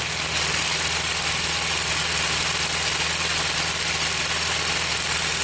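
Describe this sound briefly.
Mooney Mite single-seat light plane's piston engine running steadily in flight, heard from inside the cockpit as an even drone under a constant rush of airflow.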